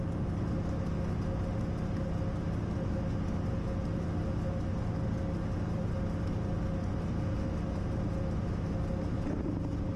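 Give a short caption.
Hydroseeder engine running steadily at constant speed while a load of mulch and seed is mixed in the tank, a loud, unchanging drone.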